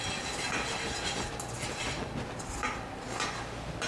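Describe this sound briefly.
A spoon stirring in a stainless steel frying pan, scraping and clinking against the metal in scattered light strikes, as shrimp paste is dry-toasted over a low flame and stirred to keep it from burning.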